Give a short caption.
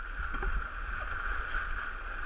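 Steady rush of whitewater rapids around a paddled inflatable boat.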